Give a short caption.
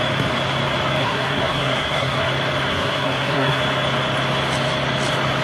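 A semi-truck's diesel engine running steadily at low speed.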